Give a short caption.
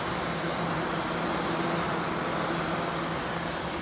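Dyson V15 cordless stick vacuum switched on and vacuuming the floor.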